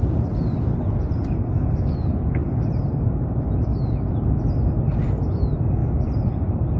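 A small bird repeating short, high chirps that fall in pitch, about one every half second, over a steady low rushing noise.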